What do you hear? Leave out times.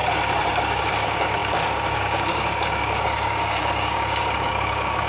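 Eicher 548 tractor's diesel engine running steadily under load while driving a rotavator that churns through the field soil.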